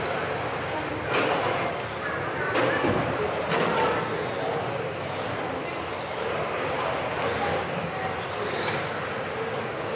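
Several 1:10 RC touring cars racing on a carpet track in a large hall: thin motor whines rise and fall as the cars pass, over a steady tyre noise, with a few sharp knocks in the first four seconds.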